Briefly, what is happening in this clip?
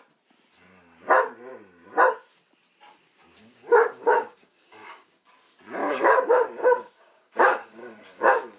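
Dogs barking in short, repeated barks, often two or three in quick succession with brief pauses between.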